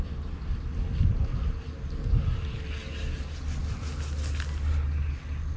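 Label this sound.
footsteps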